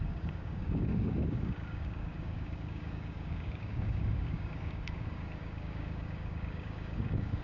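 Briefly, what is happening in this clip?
A steady low engine hum.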